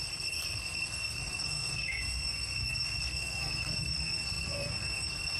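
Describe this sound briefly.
Insects in the forest droning steadily at a high pitch.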